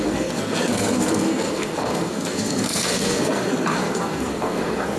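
Crinkling of cellophane bouquet wrapping and handling noise picked up by a handheld microphone, with two louder crackling bursts about a half and two and a half seconds in, over faint low voices.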